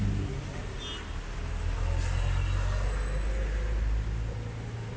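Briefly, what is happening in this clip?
Traffic passing on a wet city street.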